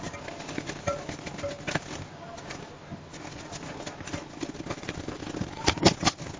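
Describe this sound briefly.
Hands kneading soft feteer dough in a glass bowl: quiet, irregular squishing and patting.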